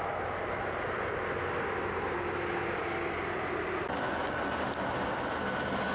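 Semi-truck traffic on an interstate grade: diesel engines and tyres making a steady drone. About four seconds in the sound changes abruptly to a closer, louder tractor-trailer, with a faint high whine and a few sharp clicks.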